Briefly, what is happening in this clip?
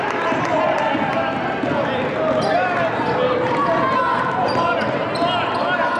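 A basketball dribbling and bouncing on a hardwood gym floor during play, under steady overlapping chatter and calls from spectators and players.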